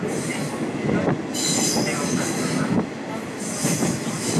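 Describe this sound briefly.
Running noise of the Kazekko sightseeing train heard from inside a coach.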